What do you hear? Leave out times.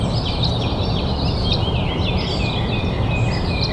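A dense, continuous chorus of birds chirping and calling, with a low steady hum underneath.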